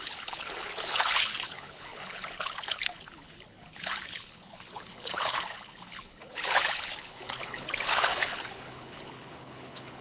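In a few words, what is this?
lake waves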